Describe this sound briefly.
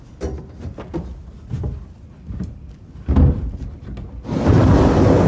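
A 275-gallon plastic IBC tote being pushed out of its steel cage: a few separate knocks as the tank bumps the cage.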